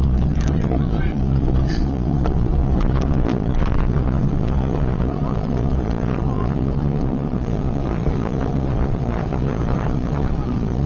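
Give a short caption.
Steady wind rumble on an action camera's microphone while riding a road bike, mixed with road and bike noise.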